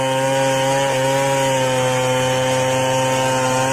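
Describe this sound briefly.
Stihl 070 two-stroke chainsaw cutting into a felled mahogany log under load.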